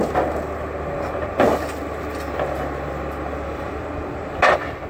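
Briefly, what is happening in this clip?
Timberpro 840B forwarder running with a steady low hum, over which logs knock and crack against each other and the machine as they are handled. The knocks come at irregular intervals.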